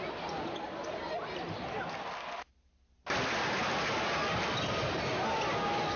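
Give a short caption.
Basketball game sound from an arena.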